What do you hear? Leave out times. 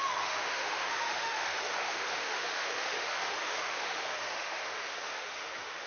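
Audience applauding after a choir performance.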